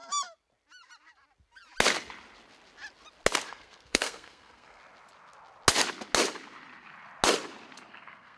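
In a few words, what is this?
geese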